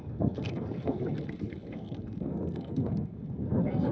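Wind buffeting the phone's microphone in uneven gusts, a loud, rough low rumble that swells and dips.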